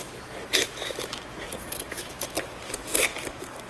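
A kitchen knife cutting into the core of a raw cauliflower, making irregular crisp crunching snaps, about five in a few seconds.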